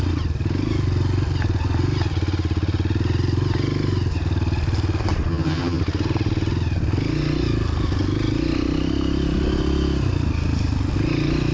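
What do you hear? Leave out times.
Dirt bike engine running loud and close throughout, its pitch rising and falling as the throttle changes.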